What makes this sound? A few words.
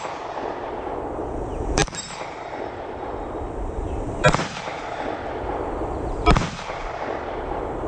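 pistol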